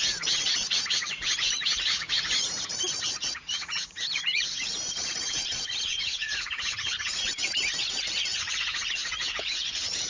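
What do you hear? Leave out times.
A dense, noisy chorus of many sooty-headed bulbuls chattering and calling over one another, with a short level whistled note recurring several times. This is a bulbul lure recording, played to draw wild bulbuls in.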